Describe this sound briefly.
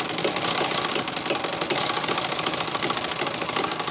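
Pneumatic impact wrench hammering continuously at a fast rattle, spinning off a seized nut that has been heated to free it.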